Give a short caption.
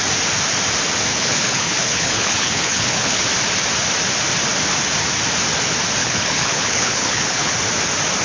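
A river in flood, its muddy brown water rushing past in a loud, steady torrent.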